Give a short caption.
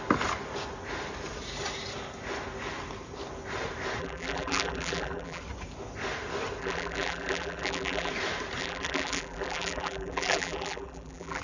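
Steel trowel scraping cement mortar against the edges of ceramic wall tiles and the concrete wall, in repeated scraping strokes.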